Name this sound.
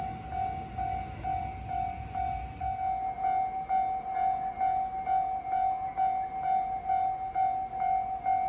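level crossing bell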